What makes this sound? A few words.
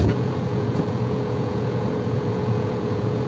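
squeegee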